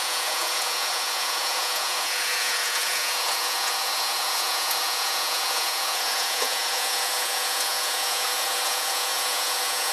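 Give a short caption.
A packed mass of matchsticks burning.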